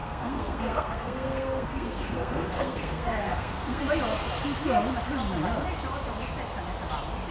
太武山, Kinmen County - Tourist Area
the wind, Traffic Sound, Tourists
Zoom H2n MS +XY
福建省, Mainland - Taiwan Border